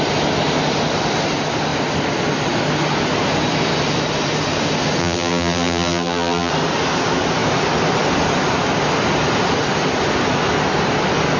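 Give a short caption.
Aircraft engine running: a loud, steady roar with a constant low hum underneath.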